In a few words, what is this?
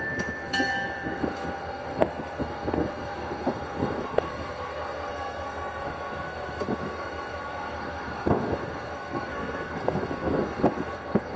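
locomotive horn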